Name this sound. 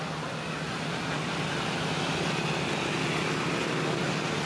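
vehicle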